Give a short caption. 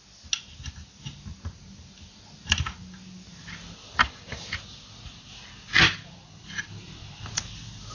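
Small scattered clicks and taps of steel tweezers and fingers on the small plastic parts and body of a scale model car.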